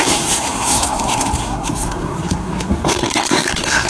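Paper and card packaging being handled by hand: faint rustling with light taps and crinkles, busier from about two and a half seconds in.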